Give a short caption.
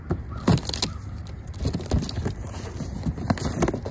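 Cardboard shipping box being opened by hand: flaps pulled back and packing paper rustling, with several sharp knocks and scrapes of the cardboard.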